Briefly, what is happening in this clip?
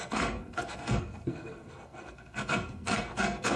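Hand router plane paring the bottom of a hinge mortise in a wooden chest: clusters of short scraping cuts as the blade is pushed back and forth across the wood, with brief pauses between runs. The work is cleaning the mortise flat to its final depth.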